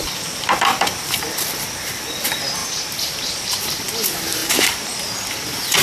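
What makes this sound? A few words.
chopping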